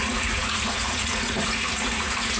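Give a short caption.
A steady, even rushing noise, like running water or hiss, with faint scattered clicks and scrapes of a spatula on a nonstick wok as the food is slid out onto a plate.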